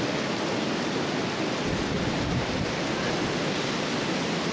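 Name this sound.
wind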